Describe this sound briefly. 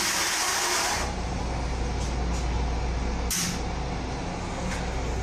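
Metro-North M8 railcar toilet flushing.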